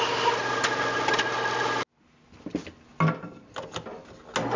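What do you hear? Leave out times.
A small band saw running and cutting through a walnut board: a steady motor hum with the rasp of the blade through the wood.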